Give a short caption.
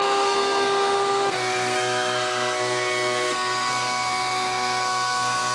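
DeWalt two-speed portable thickness planer running with a steady motor whine as boards are fed through it. The tone of the whine changes abruptly a few times.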